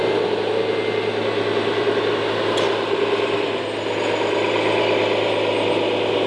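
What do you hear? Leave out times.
Radio-controlled scale articulated dump truck driving, its sound module playing a diesel engine note that rises and falls in pitch as it manoeuvres.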